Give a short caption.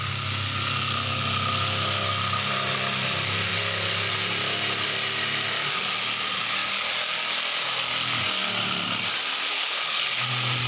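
Electric jigsaw cutting a curve in laminated plywood board, running steadily, with its low hum dropping out briefly several times.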